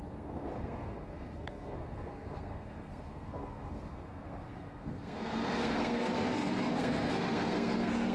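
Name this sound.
car engine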